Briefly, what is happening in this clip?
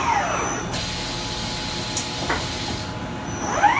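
Mori Seiki MV-55 machining centre spindle running.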